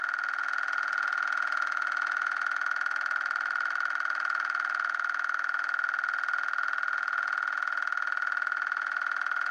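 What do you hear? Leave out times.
Film projector running: a steady mechanical whir with a constant high whine, unchanging throughout.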